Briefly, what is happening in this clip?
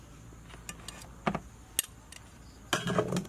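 Irregular sharp clicks and clinks over a steady low hum.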